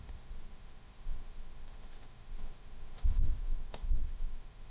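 Light metallic clicks of a small Allen key working the pulley screws in a two-stroke cylinder's power-valve box, with a couple of dull low thumps from handling the cylinder about three and four seconds in.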